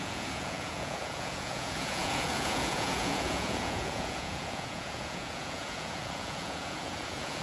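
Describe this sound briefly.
Rough sea surf.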